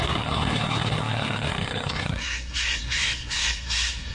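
A steady engine-like rumble and hiss that stops about two seconds in, followed by a run of crows cawing, about two to three caws a second.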